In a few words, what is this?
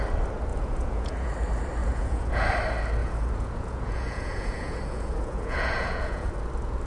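breathing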